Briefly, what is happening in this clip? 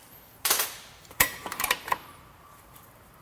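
A few sharp metallic clicks and clinks of drum-brake springs and hardware being worked off the backing plate with a brake spring tool.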